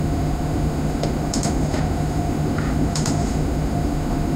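Computer mouse clicking while browsing a file dialog: a few sharp clicks, including two quick double-clicks about a second and a half apart, over a faint steady electrical hum.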